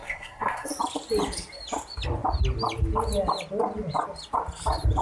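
Chickens clucking in a run of short calls, mixed with high repeated peeps, and a low rumble from about halfway in.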